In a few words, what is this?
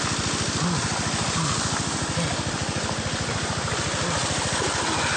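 engine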